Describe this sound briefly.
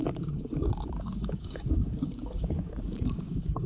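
Pool water sloshing and gurgling against a camera at the water surface, muffled and low, with irregular thumps and splashes from a swimming dog's paddling.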